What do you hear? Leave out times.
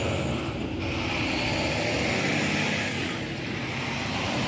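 Heavy dump trucks drive over the railroad crossing on wet pavement.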